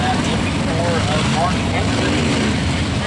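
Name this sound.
race car engine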